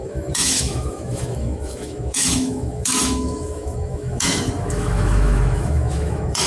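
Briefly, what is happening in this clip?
Metal spatula clinking and scraping against a steel wok while stir-frying rice noodles.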